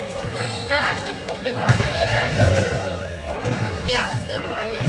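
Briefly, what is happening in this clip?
Basketballs bouncing on a gym floor in repeated low thuds, with voices in the background.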